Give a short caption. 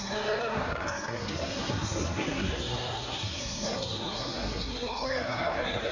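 A basketball bouncing on a hardwood gym floor, heard among players' voices and calls in a large gymnasium.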